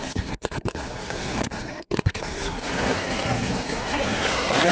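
Sea water sloshing and splashing against a boat's hull, a steady rushing noise that grows louder toward the end. The sound cuts out briefly a few times in the first half.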